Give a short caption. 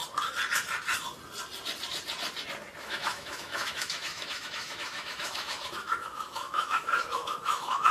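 Manual toothbrush scrubbing teeth in rapid back-and-forth strokes, with a few short pauses.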